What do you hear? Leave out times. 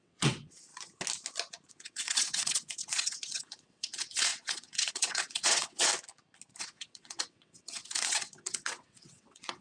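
Foil wrapper of a hockey card pack being torn open and crinkled, in a string of short crackling rips.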